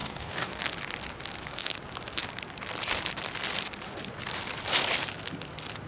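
A clear plastic packet crinkling and rustling as a folded cloth string bag is worked out of it by hand: irregular crackles throughout, loudest about five seconds in.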